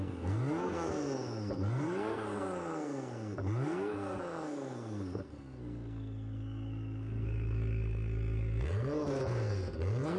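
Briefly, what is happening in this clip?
2017 Acura NSX's twin-turbo V6 through an Armytrix titanium exhaust, revved in place: it idles steadily.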